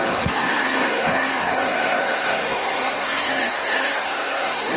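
Electric pet clippers running with a steady buzz while they are drawn over a cat's short-clipped coat, tidying up the fur on its back.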